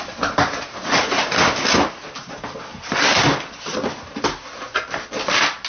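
A cardboard shipping box being opened by hand: the flaps scrape and the cardboard and packing inside rustle in a run of irregular bursts, the loudest about three seconds in.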